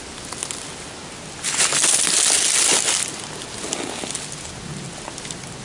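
Fabric and backpack rustling close by as people move through forest undergrowth: a burst of crinkling noise about two seconds in that lasts a second and a half, with scattered small clicks around it.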